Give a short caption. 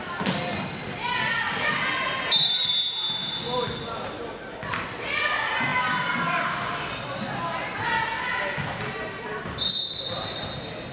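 A basketball being dribbled and bouncing on a hardwood gym floor during play, with players and spectators talking and calling out. The sound echoes in a large gym.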